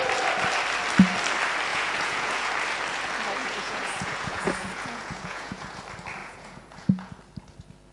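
Audience applauding, dying away over about six seconds, with a couple of short knocks.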